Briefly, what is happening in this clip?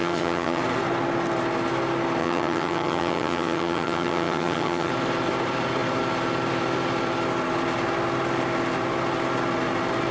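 Hydraulic power pack driving an H-beam hydraulic pile extractor, running as a steady machine drone of several tones.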